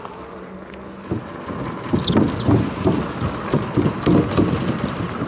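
Cyrusher Trax fat-tire electric bike rolling along with its 750-watt Bafang motor humming. From about a second in, the bike rattles and knocks irregularly as it rolls over the bridge deck.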